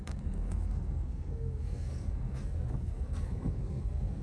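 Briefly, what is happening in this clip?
Steady low rumble of a car driving, heard from inside the cabin, its tyres running on a wet, flooded road.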